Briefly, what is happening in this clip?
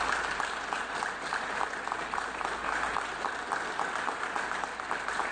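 Audience applauding.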